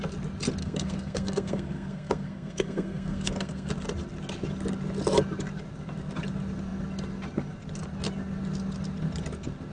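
Small plastic toy-playset pieces clicking and tapping as they are handled and fitted together, with one louder knock about halfway through, over a steady low hum.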